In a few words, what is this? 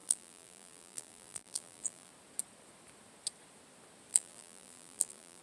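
clicking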